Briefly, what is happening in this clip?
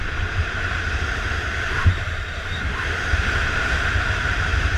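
Skis sliding and scraping over packed, groomed snow: a steady hiss, with wind buffeting the microphone as a low rumble.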